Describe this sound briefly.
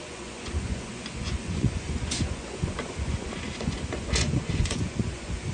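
A screwdriver driving screws into a plastic gel blaster receiver during reassembly: scattered small clicks, taps and metallic clinks with dull handling bumps.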